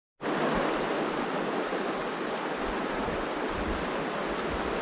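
Steady rushing outdoor noise with an uneven low rumble at times. It starts abruptly about half a second in.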